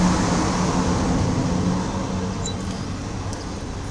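Motor vehicle engine running in the background with a steady low hum, loudest just after the start and slowly easing off.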